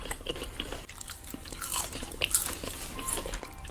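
Close-miked biting and chewing of fast food (a bacon burger, fries and chicken nuggets), with scattered crisp crunches and a sharper bite about two and a half seconds in.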